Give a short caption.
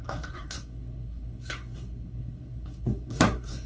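A craft stick stirring thick acrylic pouring medium in a plastic measuring cup, giving faint, irregular scraping and clicking against the cup's sides.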